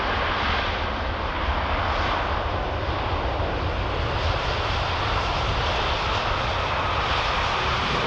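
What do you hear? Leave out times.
Airbus A350-900 airliner with twin Rolls-Royce Trent XWB engines, rolling out on the runway just after touchdown: a loud, steady rush of jet engine noise.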